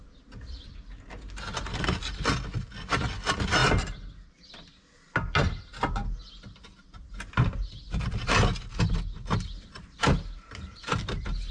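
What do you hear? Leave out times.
Old clay barrel roof tiles being lifted and shifted by hand, knocking, clinking and scraping against each other and the roof in uneven bursts.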